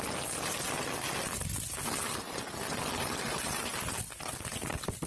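Compressed air at 40 psi hissing through a DIY latex-tube air whip as it lashes around inside aluminium foil flex duct, the tube tapping and crinkling rapidly against the foil. The hiss eases briefly about one and a half seconds in.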